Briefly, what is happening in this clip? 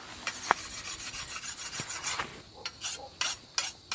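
Corn leaves rustling and scraping as someone pushes through a stand of tall corn.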